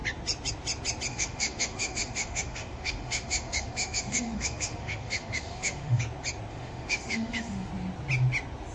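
Red-vented bulbul fledgling giving rapid, repeated high-pitched chirps, about four or five a second, with a short pause near the end: begging calls while it gapes for food.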